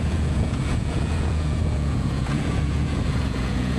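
Yamaha MT-09 Y-AMT's 890 cc three-cylinder CP3 engine running steadily at low revs as the bike slows, heard on board with wind rush; the automated gearbox is being brought down toward first.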